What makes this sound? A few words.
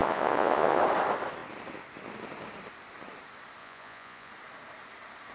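wind noise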